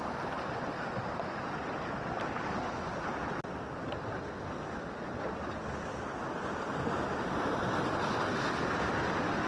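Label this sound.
waves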